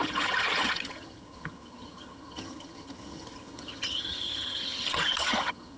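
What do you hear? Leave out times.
Fishing rod swept back in a hook set and the spinning reel cranked.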